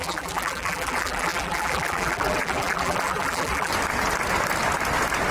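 A large crowd applauding: dense, steady clapping that swells slightly.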